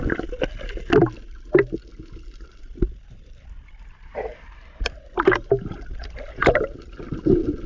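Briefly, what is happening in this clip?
Muffled water noise picked up by a camera in the sea, partly underwater: sloshing and gurgling, broken by many irregular knocks and splashes.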